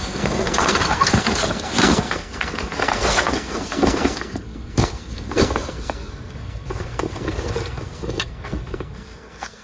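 Clothes and a nylon duffel bag being rummaged and packed by hand: irregular rustling of fabric with short knocks and clicks of things being handled, busiest in the first half and tailing off toward the end.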